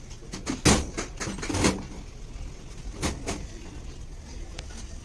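A handful of sharp knocks and clatters, as of tools and engine parts being handled, loudest about a half and one and a half seconds in, then lighter ticks.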